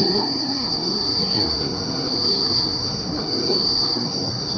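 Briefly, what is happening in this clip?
Steady, high-pitched insect chorus, an unbroken shrill trill, over a low rumbling background noise.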